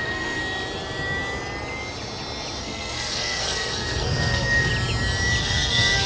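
Thin, steady high whine of a Champ S+ micro electric RC airplane's motor and propeller in flight, wavering slightly in pitch. A low wind rumble on the microphone joins from about three and a half seconds in.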